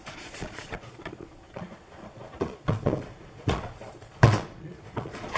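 Irregular clicks, knocks and crinkles of a cardboard-and-plastic trading-card box being handled and opened, with a couple of louder knocks about three and a half and four and a half seconds in.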